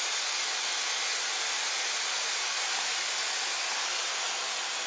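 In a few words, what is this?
fountain firework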